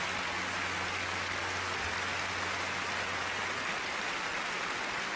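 A large audience applauding, a dense, steady clapping that cuts off abruptly at the very end.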